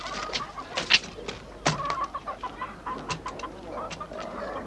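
Chickens clucking in short, irregular calls, mixed with a scatter of sharp clicks and knocks.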